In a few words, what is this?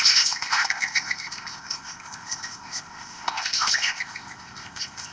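water splashing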